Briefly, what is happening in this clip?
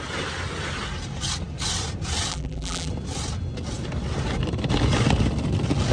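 Rotating brushes of an automatic car wash scrubbing across the car's side window, heard from inside the cabin.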